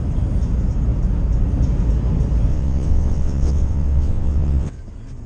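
Road and engine noise inside a moving vehicle's cabin: a steady low rumble that cuts off suddenly about four and a half seconds in.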